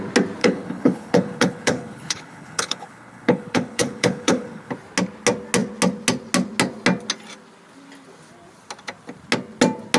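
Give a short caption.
A hammer striking a flat screwdriver wedged under a rear wheel hub's metal dust cap, sharp metallic taps in several runs of quick strikes with pauses between, driving the cap off to reach the axle nut for a wheel bearing replacement.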